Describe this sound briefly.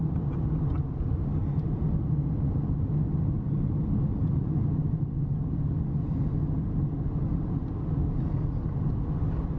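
Steady low road and engine noise heard inside the cabin of a car driving along at cruising speed.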